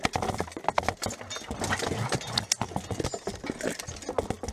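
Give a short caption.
Close-quarters medieval melee: a rapid, uneven run of sharp knocks and clanks from plate armour, steel shield bosses and weapons striking wooden shields as the shield line pushes into the enemy.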